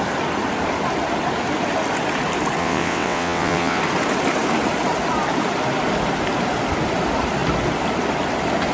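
River water running steadily over a shallow, rocky riverbed around a bamboo raft, an even rushing and babbling.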